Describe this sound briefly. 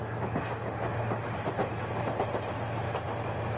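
KiHa 40 diesel railcar running along the line: steady engine hum with a high whine and the wheels clicking over rail joints.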